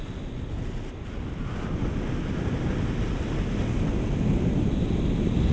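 Airflow buffeting the camera's microphone in paragliding flight: a steady low rumbling wind noise that grows slowly louder.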